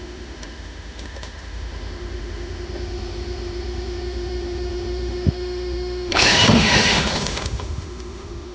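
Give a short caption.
Electric drive motor of an Axial SCX6 radio-controlled crawler whining steadily on a trail run.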